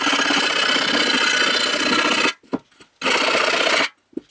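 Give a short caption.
Small high-speed rotary tool (Dremel-type) cutting into the thin sheet-metal rim of a 5-litre beer keg to free its lid.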